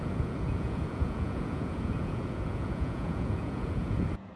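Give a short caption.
Water rushing out of a dam's outlet into the river below, a steady rushing noise, with wind buffeting the microphone.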